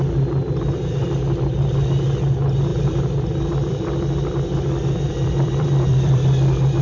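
Cordless drill running as it bores a pilot hole in the car's plastic front fascia, its motor whine stopping about seven seconds in. A steady low hum runs underneath throughout.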